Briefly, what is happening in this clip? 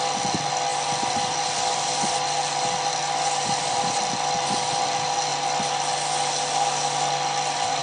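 Wood lathe running at a steady speed, its motor giving a constant hum, with sandpaper rubbing against the spinning wooden workpiece as it is sanded.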